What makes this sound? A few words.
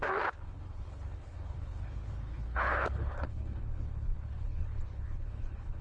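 aircraft engine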